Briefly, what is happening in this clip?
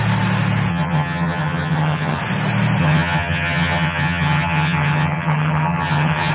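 A heavy vehicle engine running steadily at idle, a deep low drone with a thin high whine over it.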